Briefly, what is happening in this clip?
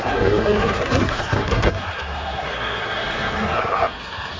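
Traxxas Slash RC truck's electric motor and drivetrain whining as it drives on concrete, the pitch rising and falling as it speeds up and slows.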